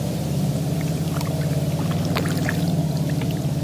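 Kayak paddling on calm water: small drips and light splashes from the paddle blades, over a steady low hum.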